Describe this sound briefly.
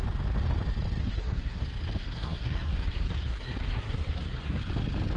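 Driving noise from a camera on a moving vehicle.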